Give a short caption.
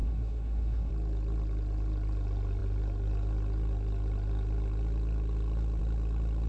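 BMW E90 328i's inline-six cold-started through a custom sport exhaust: the starter cranks briefly.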